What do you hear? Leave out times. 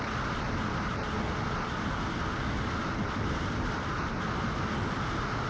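Yamaha WaveRunner jet ski running steadily at full throttle, engine and water rush together, topping out around 76 km/h. The owner takes this low top speed for a clogged high-speed circuit in the carburetor.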